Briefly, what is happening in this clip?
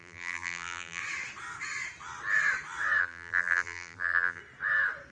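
Crows cawing.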